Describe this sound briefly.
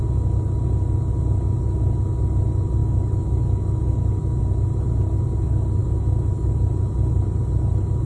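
Semi truck's diesel engine idling steadily: an even low rumble heard from inside the cab.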